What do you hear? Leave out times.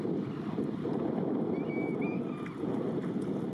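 Steady low rush of wind on the microphone.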